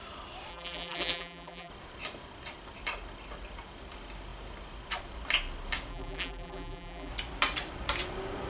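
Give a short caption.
Metal spoon clinking against a ceramic plate while eating.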